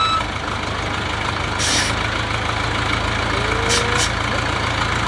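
XCMG WZ30-25 backhoe loader's diesel engine running steadily as the machine moves on the truck bed, its back-up alarm giving a last beep just after the start and then stopping. A short hiss comes about two seconds in and two sharp clicks a little after the middle.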